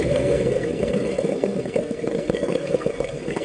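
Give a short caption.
Scuba diver breathing through a regulator, heard underwater: a short hiss of each inhalation alternates with a longer spell of rumbling exhaled bubbles, over several breaths.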